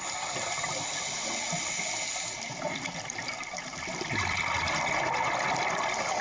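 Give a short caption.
Scuba diver breathing through a regulator underwater.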